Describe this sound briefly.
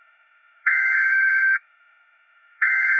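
Emergency broadcast alert tones.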